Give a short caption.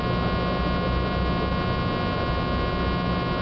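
Steady electrical mains hum with a buzzy edge, unchanging in pitch and level.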